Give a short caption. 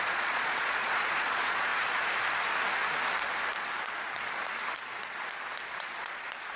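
Audience applauding steadily.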